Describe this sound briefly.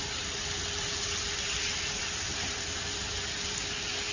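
Minced meat and diced zucchini sizzling in a nonstick frying pan while a spatula stirs it, scraping and knocking against the pan now and then.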